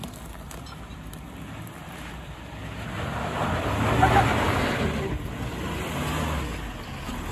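Suzuki Jimny's 1.5-litre four-cylinder petrol engine pulling in first gear, low-range four-wheel drive, up a rutted dirt slope, with tyres scrabbling on loose earth. It grows louder about two and a half seconds in and swells again near the end.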